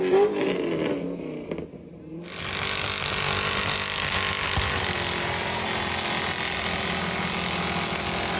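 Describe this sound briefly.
A pickup truck's V8 engine revs up in a rising sweep. After a cut, a pickup's engine is held at steady high revs through a burnout, with the hiss of spinning tyres.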